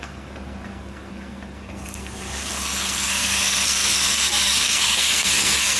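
A pat of butter sizzling as it melts in a hot frying pan; the sizzle starts about one and a half seconds in and builds to a steady hiss.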